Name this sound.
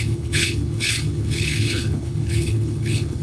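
razor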